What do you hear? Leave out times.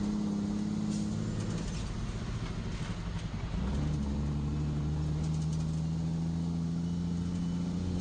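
Motor vehicle engine running while driving. Its note shifts in pitch a few times as the revs change.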